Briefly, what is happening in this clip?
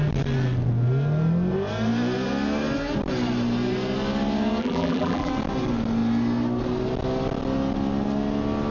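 Honda CRX's Type R engine accelerating hard down a drag strip, heard from inside the cabin: the pitch climbs through each gear and falls at every upshift, several times.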